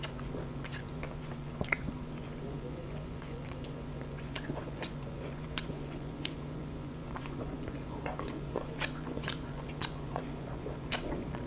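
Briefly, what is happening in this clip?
Close-miked eating sounds of chicken curry and rice eaten by hand: chewing, biting and wet smacks.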